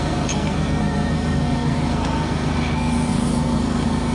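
Steady machine hum with an even pitch, with a short hiss about two and a half seconds in.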